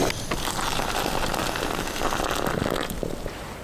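Crinkling and scattered light clicks and taps of camp cooking gear being handled, with a sharp clink about a third of a second in, over a faint hiss that fades away.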